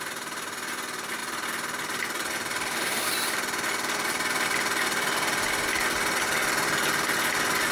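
Bowman E158 model steam engine running steadily under steam, a fast, even mechanical beat that grows gradually louder.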